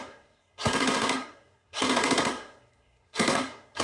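Snow Wolf airsoft Barrett electric rifle firing on full auto from its stock gearbox, in five short bursts of rapid shots each under a second long, the last still running at the end.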